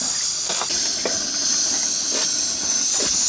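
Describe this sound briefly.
Kitchen knife chopping fresh herbs on a steel tray: quick, irregular sharp taps of the blade on the metal. Under them runs a steady hiss from the portable gas-canister burner heating the pot.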